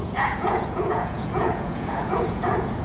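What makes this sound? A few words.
dog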